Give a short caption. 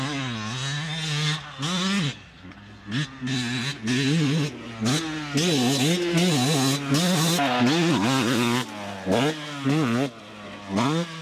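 2020 Yamaha YZ250's single-cylinder two-stroke engine revving hard under repeated throttle bursts, its pitch climbing and falling over and over as the rider works the throttle and gears.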